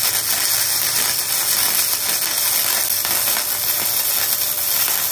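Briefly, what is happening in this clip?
MIG welding arc from a KOBE MIG-272 PRO welder laying a root pass on steel plates.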